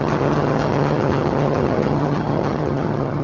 Elevated trains and panhandler on Wabash Avenue in Chicago
trains, panhandling, Chicago
11 January 2012, 18:22